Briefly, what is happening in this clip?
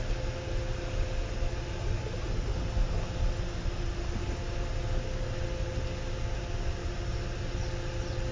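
Steady rushing noise of a flowing creek with a low rumble, under a steady hum of two tones from an unseen machine.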